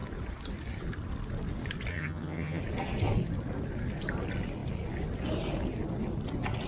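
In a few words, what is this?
canoe paddling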